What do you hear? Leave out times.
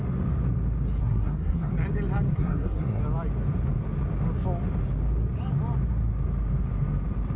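Light aircraft's engine running steadily at low power, heard as a loud, even drone inside the cockpit while the aircraft taxis after landing.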